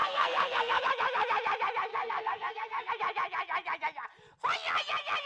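A woman's voice shouting through a handheld megaphone: one long, rapidly pulsing call of about four and a half seconds, then after a brief break she shouts again.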